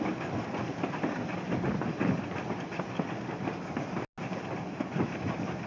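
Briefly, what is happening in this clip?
Steam-hauled passenger train rolling along: steady rumble of the car's wheels on the track with a clickety-clack over the rail joints and scattered louder knocks.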